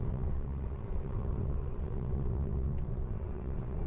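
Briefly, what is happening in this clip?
Car cruising steadily at motorway speed, heard from inside the cabin: a constant low tyre and road rumble with a steady hum over it.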